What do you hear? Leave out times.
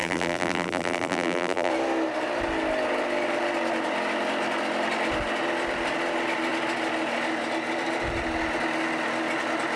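1988 Evinrude 30 hp two-cylinder two-stroke tiller outboard running in a water test tank just after starting, held at a steady idle.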